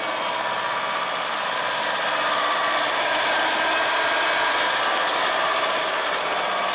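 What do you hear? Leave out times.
Kubota ER470 combine harvester's diesel engine running as the machine travels on its crawler tracks.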